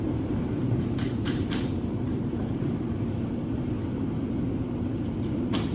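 Steady low machine drone in the background, with a quick run of three light clicks about a second in and two more near the end, from hands working a rubber dust seal onto a cast-iron brake caliper's piston bore.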